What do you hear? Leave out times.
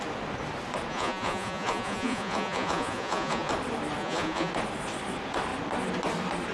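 Chalk writing on a chalkboard.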